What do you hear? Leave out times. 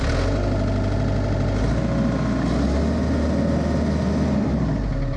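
Diesel engine of a 1995 Hitachi EX100-3 excavator running loudly on a freshly fitted throttle cable and muffler. Its speed steps up and down several times as the new throttle cable is tried across its settings.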